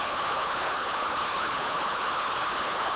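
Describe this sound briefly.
Steady hiss from the model wing's onboard audio in flight: wind rush and the electric motor and propeller run together as one even noise with a steady whine in it.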